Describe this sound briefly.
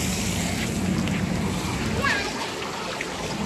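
Steady rush of water spraying from a playground sprinkler close to the phone, with children's voices faint in the background.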